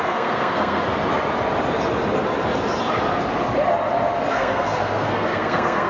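Continuous crowd hubbub of many indistinct voices in a large hall, with dogs yipping and barking here and there.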